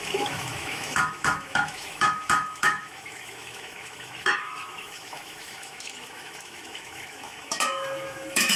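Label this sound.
cooking pot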